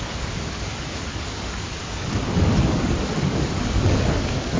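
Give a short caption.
Steady rain with several low rolls of thunder rising out of it.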